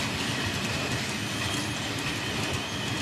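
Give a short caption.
Long train of loaded open freight wagons carrying coal briquettes rolling past at a steady speed: a continuous rumble of wheels on rail with clickety-clack over the rail joints and a few faint high wheel squeals.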